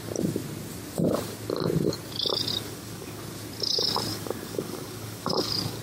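Black-and-white domestic cat purring faintly while being stroked, with soft irregular rustles of hands rubbing its fur.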